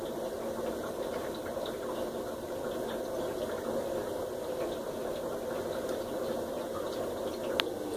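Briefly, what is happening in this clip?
Steady bubbling and hum of aeration in a copepod culture vessel.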